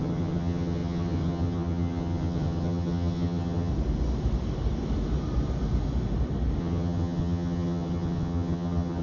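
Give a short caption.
Steady low drone of a large car carrier ship's engine running as the ship passes close, with a hiss over it and a few brief crackles in the upper range.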